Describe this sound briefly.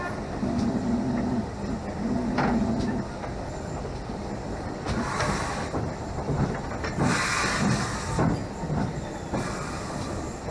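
GWR King class steam locomotive 6023 running along the track, heard from the footplate side: a steady rumble of wheels and motion with occasional clanks.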